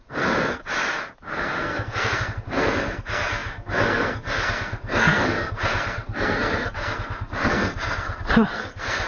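A person breathing hard and fast, about two heavy breaths a second, with a few short voiced gasps, worn out from fighting the motorcycle up a rocky climb. From about one and a half seconds in, the motorcycle's engine runs low underneath.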